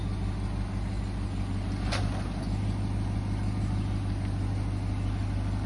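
A vehicle engine running steadily at low speed on a rock-crawling trail, with a short click about two seconds in.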